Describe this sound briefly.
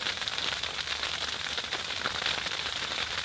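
Icy precipitation pattering steadily on the tent fabric, a dense hiss of fine ticks.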